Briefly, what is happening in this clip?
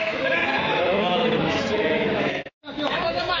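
People's voices, some held in long, wavering tones.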